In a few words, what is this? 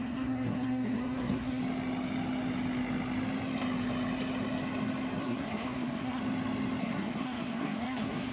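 backhoe loader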